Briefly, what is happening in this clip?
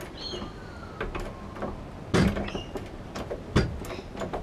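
Hydraulic bottle jack pumped in a welded homemade press, forcing the corrosion-seized pivot tube out of an outboard's steering bracket. Light clicks run under several sharp cracks as the parts give under load.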